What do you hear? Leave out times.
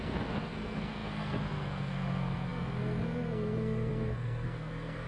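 Yamaha YZF-R3's parallel-twin engine running on the move, its note stepping up and down with the throttle.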